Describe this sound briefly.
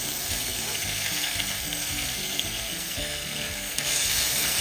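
Onions, tomato and spices frying and sizzling in a clay curry pot while a wooden spoon stirs them.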